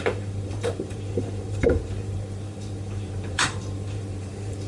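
A few light clicks and knocks from a plastic oil bottle being capped and put down, the loudest a dull knock about two seconds in, over a steady low hum.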